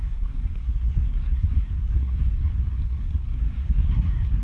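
Heavy low rumble of wind buffeting the microphone on a moving ship's open deck, fluctuating unevenly, with no speech over it.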